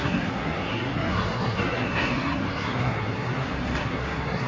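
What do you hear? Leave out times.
Birds chirping, with short rising and falling calls scattered throughout, over a steady low background hum.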